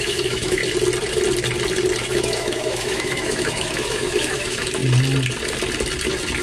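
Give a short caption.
Knife slicing carrots into strips on a plastic cutting board, faint against a steady rushing noise with a low hum that runs throughout.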